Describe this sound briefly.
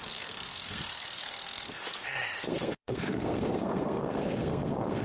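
Wind rushing over the microphone of a camera carried on a moving road bicycle, mixed with tyre and road noise.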